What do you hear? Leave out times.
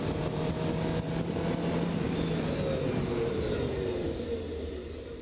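Suzuki GSX-R750's inline-four engine running on the road with wind rushing over the microphone.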